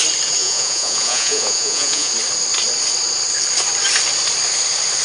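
Insects droning in a steady, high-pitched chorus, with a few faint clicks scattered through it.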